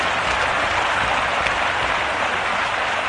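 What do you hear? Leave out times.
Steady, even hiss of outdoor ambience with no distinct events.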